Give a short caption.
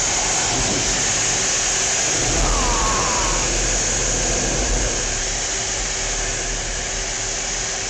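Steady, loud cockpit noise inside a Blue Angels F/A-18 Hornet in flight.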